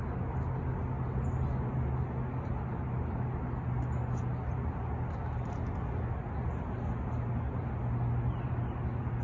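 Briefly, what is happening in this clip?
An 8-iron striking a golf ball.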